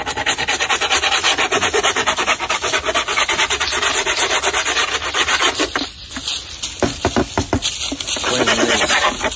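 Rapid scraping strokes on a wooden beehive frame as wax and debris are scraped off it. The scraping stops about five and a half seconds in, followed by a few sharper, separate strokes.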